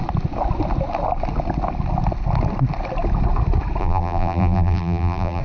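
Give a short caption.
Muffled, steady rushing and gurgling of water as heard by an underwater camera.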